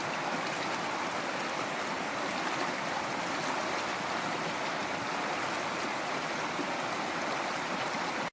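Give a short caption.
Steady rushing of a shallow, rocky river running over rapids.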